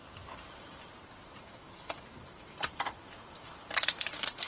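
Cards and a foil booster pack being handled: a few faint clicks, then from about four seconds in a quick run of sharp crinkly clicks as the foil pack is picked up and gripped.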